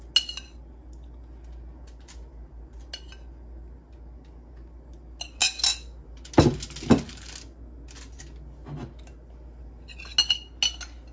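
A metal spoon clinking against a ceramic bowl as marinade is spooned out and the spoon is set down in the bowl: scattered sharp clinks. About six and a half seconds in comes a louder burst of clatter and rustling.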